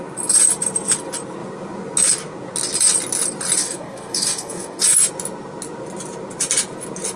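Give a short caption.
Small metal parts of an ABU Ambassadeur 1500C baitcasting reel clinking and tapping as they are handled, in short irregular clicks.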